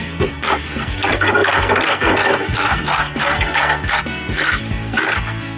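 Hand socket ratchet clicking as it is swung back and forth to run a bolt in, about two to three strokes a second with a short pause past the middle.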